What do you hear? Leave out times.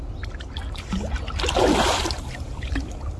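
A large fish splashing at the surface of a pond.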